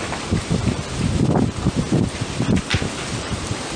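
Irregular rustling and crunching with low thumps from footsteps on debris, with handling and wind noise on a handheld phone microphone.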